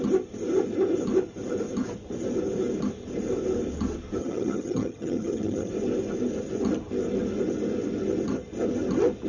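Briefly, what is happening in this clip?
Vevor 28-inch vinyl cutter plotting a complicated drawing with a pen on paper: the carriage and feed motors whir and buzz in quick, ever-changing runs as the head darts back and forth, with frequent sharp clicks throughout. Not super noisy.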